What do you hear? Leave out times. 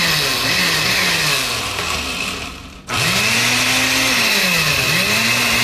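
Countertop blender with a glass jar running, chopping roasted chilies, its motor pitch wavering up and down under the load.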